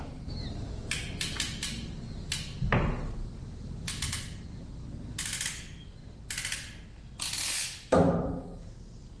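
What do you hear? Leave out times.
Hand tools working on the water heater's pipe fittings: a series of short clicks and scraping rasps.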